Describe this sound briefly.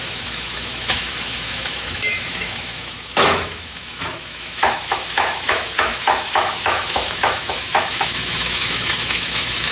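Ground beef and peppers sizzling in a frying pan on a gas stove.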